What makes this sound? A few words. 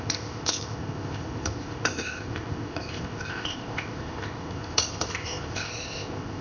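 cutlery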